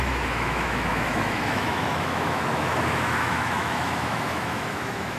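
Road traffic: a steady wash of car engine and tyre noise from passing cars, a little fuller in the middle and easing off slightly near the end.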